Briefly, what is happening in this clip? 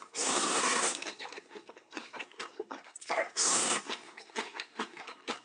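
A man slurping mouthfuls of instant ramen noodles from chopsticks, about seven loud slurps spread through, with chewing between them.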